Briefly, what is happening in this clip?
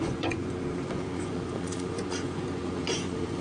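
Hand tools working on a cylinder head's bolts: scattered sharp metallic clicks and clinks, with a few short squeaks, over a steady low hum.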